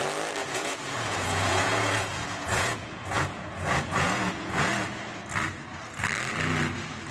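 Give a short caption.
Monster truck engine revving hard, its pitch rising and falling again and again.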